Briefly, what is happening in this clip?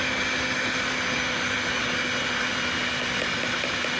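Electric stand mixer running steadily, its beaters working thick squash cake batter.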